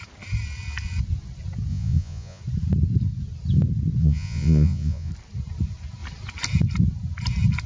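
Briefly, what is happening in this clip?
Wind rumbling on the microphone, with a few sharp cracks standing out from it.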